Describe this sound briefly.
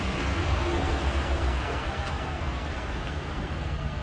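A vehicle in motion: a steady, heavy low rumble with a hiss of running noise and a couple of faint clicks.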